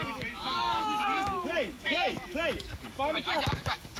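Voices of footballers shouting and calling to each other across the pitch, fainter than nearby speech, with a single sharp knock near the end.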